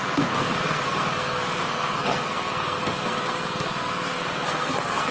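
Small boat engine running steadily under way, a dense even drone of rapid firing pulses.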